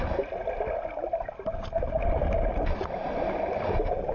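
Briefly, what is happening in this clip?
Muffled water sloshing and gurgling around an underwater camera, with frequent knocks and clicks.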